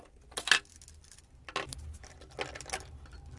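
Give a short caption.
Scattered clicks, taps and clinks of small metal parts and tools being handled on a workbench while an angle grinder is taken apart and fitted.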